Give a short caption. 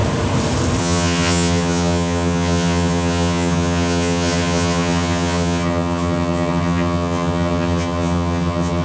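Steady mechanical hum of kitchen equipment.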